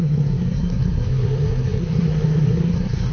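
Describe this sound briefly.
Polaris RZR XP 1000 side-by-side's parallel-twin engine running at a steady, nearly constant pitch with only slight wavering.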